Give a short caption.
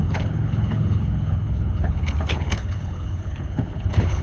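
Automated side-loader garbage truck at work: its diesel engine running and revving while the lifting arm and bins clank and bang, with several short hisses of the air brakes.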